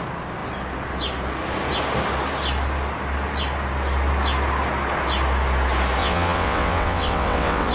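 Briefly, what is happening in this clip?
Outdoor ambience.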